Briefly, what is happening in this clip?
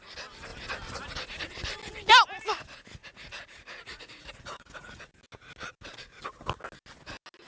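Loud shouts across a football pitch.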